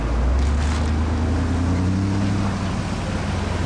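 City street traffic: a passing vehicle's engine rumbles low and swells about half a second in, its pitch rising as it accelerates.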